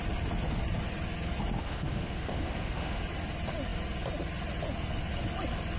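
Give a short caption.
Outrigger fishing boat's engine running steadily at idle, with scattered sharp knocks and splashing as a tuna is gaffed and pulled aboard.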